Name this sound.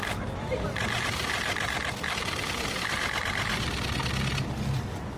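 camera shutter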